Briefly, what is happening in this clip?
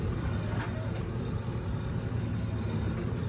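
SkyTrak 8042 telehandler's diesel engine running from inside the cab, its note rising and easing a little while the boom and forks are worked.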